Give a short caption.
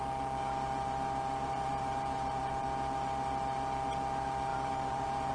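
Steady electrical hum with a higher whine, unchanging throughout.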